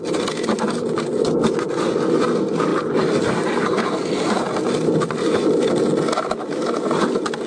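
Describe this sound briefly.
Muffled rumbling and scraping picked up through a sealed homemade camera housing as it moves inside a brick chimney flue.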